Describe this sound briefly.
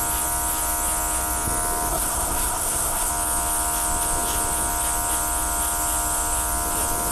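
Small battery-operated airbrush running steadily, its motor buzzing with a hiss of air, as it blows out wet acrylic paint on the canvas.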